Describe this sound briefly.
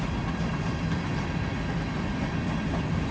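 Freight cars of a CSX manifest train rolling steadily past: a continuous rumble of wheels on rail.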